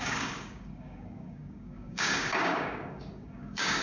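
VFC Mk18 Mod1 gas-blowback airsoft rifle firing: two quick pairs of sharp cracks about a second and a half apart, each crack with a short echo.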